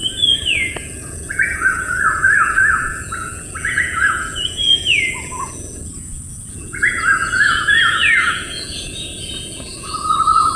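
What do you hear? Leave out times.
Birds singing.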